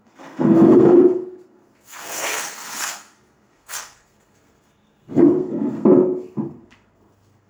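Hook-and-loop (Velcro) strips ripping apart in several pulls as a mosquito net is peeled off a window frame, with a rustle of the net fabric between the rips.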